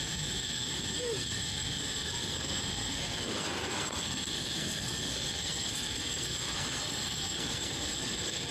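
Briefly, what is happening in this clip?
Outdoor ambience: a steady high insect drone over a low rumble.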